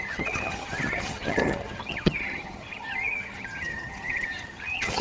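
Birds chirping with many short, rising and falling calls, over occasional rustles and knocks from a fruit-picking pole moving through mango-tree branches.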